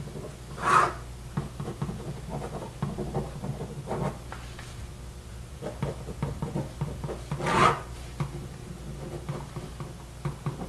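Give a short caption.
Marker pen writing letters and drawing table lines on a white writing surface: irregular scratching strokes.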